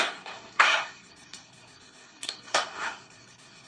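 A handful of short clicks and clatters of small hard objects being handled on a workbench, the first, just after the start, the loudest.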